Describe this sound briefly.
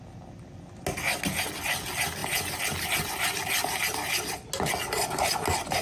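A small wire whisk stirring and scraping a thickening cornstarch glaze in a small aluminium saucepan, the metal wires rattling against the pan.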